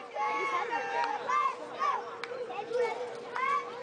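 Several voices chattering and calling out at once, mostly high-pitched, over a steady high hum.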